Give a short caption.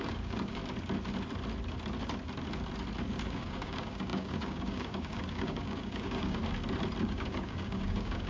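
Moderate rain falling on a roof window: a steady hiss of rain with many single drops ticking on the window.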